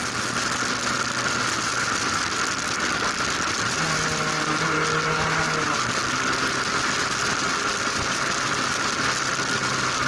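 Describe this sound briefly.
Formula RP1 single-seater race car's engine running at speed, heard from the open cockpit under a steady rush of wind and a steady high whine.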